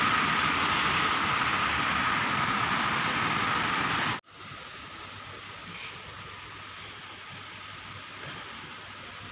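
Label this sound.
traffic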